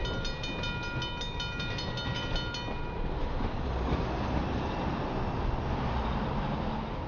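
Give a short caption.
Grade-crossing signal bell ringing rapidly over the rumble and rattle of a freight train of tank cars rolling past.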